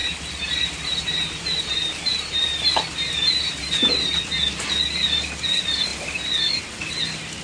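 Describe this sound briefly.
Many day-old quail chicks peeping in a continuous, dense chorus of short high chirps. Scattered light clicks and rattles come from feed being scooped into a plastic feeding tray.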